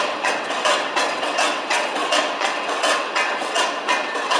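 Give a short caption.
Bucket conveyor running.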